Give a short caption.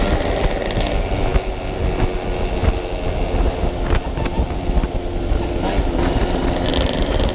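Yamaha RX-King's two-stroke single-cylinder engine running under way, its revs rising and falling as the rider opens and eases the throttle, with wind buffeting the microphone.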